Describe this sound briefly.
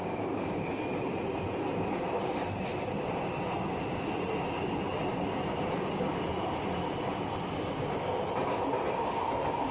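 London Underground Victoria line train running through the tunnel, heard from inside the carriage.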